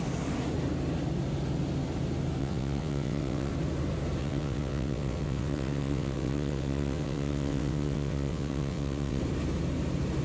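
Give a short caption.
Helicopter in flight heard from inside the cabin: a steady, loud drone of rotor and engine with a constant low hum.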